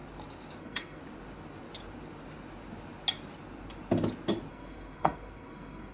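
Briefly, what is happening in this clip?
A few scattered small clicks and light knocks over a quiet room hum.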